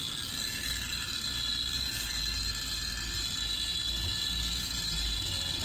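Industrial hose-fed steam iron being worked over fabric on a pressing table: a low, uneven rumble with a faint steady high whine.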